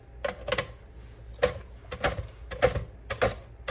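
Whole cucumber pushed back and forth over a plastic mandoline slicer's blade. Each pass makes a quick scraping click as a slice is cut off, in a steady run of about a stroke every 0.6 seconds.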